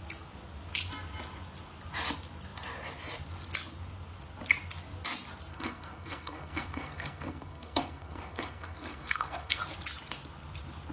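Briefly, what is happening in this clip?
Close-miked chewing and biting of braised pig's trotter: a steady stream of short, irregular wet smacks and clicks from the mouth.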